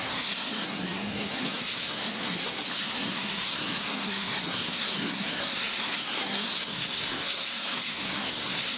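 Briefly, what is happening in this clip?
Small boat's motor running steadily under wind and water noise.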